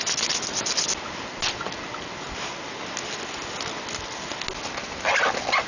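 Small wood fire crackling in an Esbit pocket stove fitted with aluminium wind walls, while wood shavings and twigs are fed into it and handled. A quick run of small crackles in the first second, a sharp single snap about one and a half seconds in and another near the five-second mark, then brief rustling of wood near the end.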